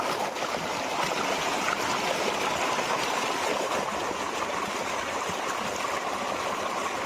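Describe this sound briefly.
Shallow stream water rushing and splashing over rocks.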